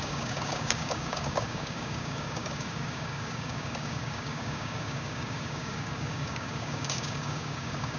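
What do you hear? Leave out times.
Steady low hum of city background noise.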